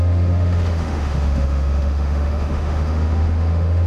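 Piper Cherokee Six's six-cylinder Lycoming engine and propeller running steadily during its first run-up after 22 years out of annual, heard from inside the cockpit, with a slight dip in loudness about a second in.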